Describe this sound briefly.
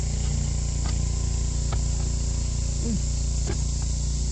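Forest insects making a steady high-pitched drone.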